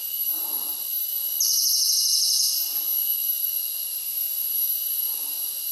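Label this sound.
woodpecker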